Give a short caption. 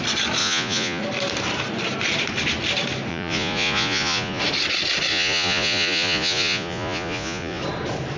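Sharp kitchen knife slicing through a sheet of paper in several strokes, each a papery rasping hiss, a paper test of the edge's sharpness.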